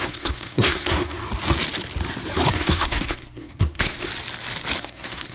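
Clear plastic wrapping around a handbag crinkling and rustling as it is handled, with a couple of sharper crackles about a second in and about three seconds in.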